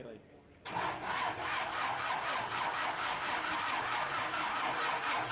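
Isuzu 4DR5 diesel generator engine being cranked by its starter motor for about five seconds, with an even rhythm, starting about half a second in and stopping abruptly without the engine catching. This is a hard start on an engine whose glow plugs have failed.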